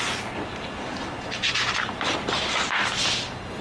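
A sheet of paper being folded in half and its crease pressed and run down with the fingers against a tabletop. Paper rustles and rubs, with a cluster of short, sharp scraping strokes in the middle.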